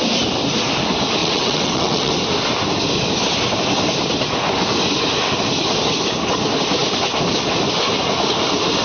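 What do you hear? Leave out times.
An Indian Railways express, with a WAP7 electric locomotive and sleeper coaches, passing at high speed on the adjacent track close by. It is a loud, steady rush of wheels and coaches with a clickety-clack over the rail joints.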